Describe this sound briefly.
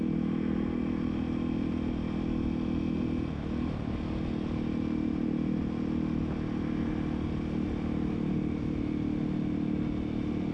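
Yamaha WR250R's single-cylinder four-stroke engine running steadily under way, recorded on board the moving bike.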